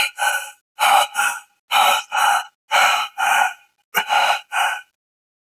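A man breathing in short, shaky gasps and sighs, in pairs of in and out breaths about once a second, as he is hurt and bleeding from the head. The breathing stops a little after four and a half seconds in.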